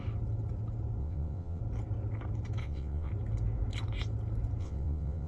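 Steady low road and engine noise inside a moving patrol vehicle's cabin, with scattered light clicks and crackles over it.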